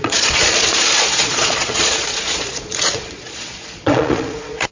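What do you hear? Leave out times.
Cardboard shoe box being opened by hand and the tissue paper inside rustled and crinkled.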